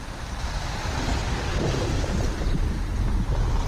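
Wind buffeting the camera's microphone: a steady, loud low rumble.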